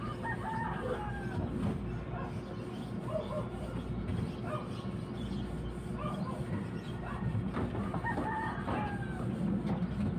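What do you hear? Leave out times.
Chickens clucking and calling in many short calls, with a rooster crowing among them.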